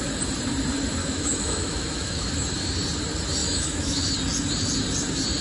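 Steady low outdoor rumble, with a faint run of short high chirps repeating a little over once a second from about halfway in.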